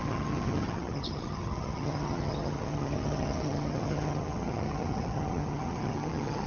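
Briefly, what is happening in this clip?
Rental go-kart running flat out around an indoor track, heard from a camera mounted on the kart: a steady motor note that rises and falls in pitch with speed through the corners, over a continuous rumble of tyres and chassis.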